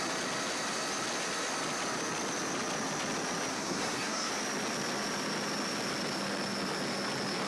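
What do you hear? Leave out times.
A 42-foot Fountain powerboat's 1050 hp Cobra engines running at high speed under a steady rush of wind and spray.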